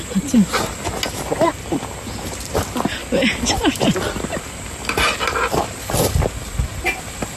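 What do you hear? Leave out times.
Scattered light clicks and scrapes of metal tongs against a cooking pan as instant noodles are stirred in their black-bean sauce, with a few brief bits of voice.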